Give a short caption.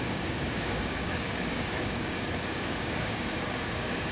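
Steady running noise of a commuter train at speed, heard from inside a passenger coach: the wheels rolling on the rails and the car body rumbling, with a few faint clicks.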